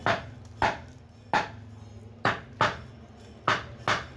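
Green fibre motor housing of a marble cutter knocked hard against a wooden plank, about eight sharp knocks at uneven intervals, to jar loose the field coil stuck inside the housing.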